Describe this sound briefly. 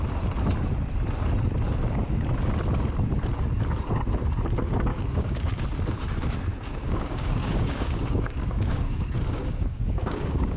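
Wind buffeting the microphone of a camera riding on a mountain bike down a dirt trail, over a steady low rumble of tyres on the ground, with frequent small rattles and knocks from the bike over rough terrain.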